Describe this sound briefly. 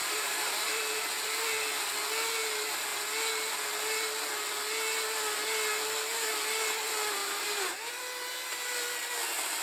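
Chainsaw running at a steady high speed, ripping lengthwise through a cedar log.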